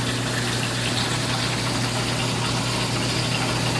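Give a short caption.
Reef aquarium running: a steady low hum of pumps under a faint hiss and trickle of moving water.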